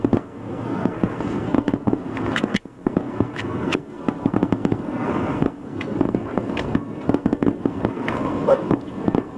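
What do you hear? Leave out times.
Aerial fireworks display: a dense, almost unbroken run of bangs and crackles over a steady haze of noise.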